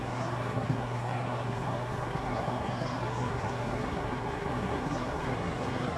Black River, South Haven, Michigan, USA - Blue Star Highway
Ambient recording from packraft while floating the Black River approaching Blue Star Highway Bridge.
Michigan, United States, 20 July 2021, ~12:00